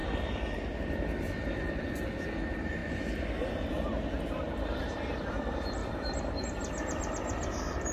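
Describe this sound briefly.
Helicopter flying overhead: a steady engine and rotor drone with a thin, steady high whine, over the chatter of people nearby.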